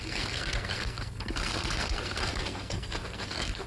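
Old paper rustling and crinkling as it is handled, with items being rummaged about in a wooden chest: irregular crackles that grow louder about one and a half seconds in and again near the end.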